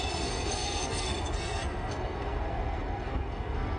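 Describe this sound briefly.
Empty coal train of diesel locomotives and hopper wagons passing close by. The low rumble of the train grows steadily louder as it nears.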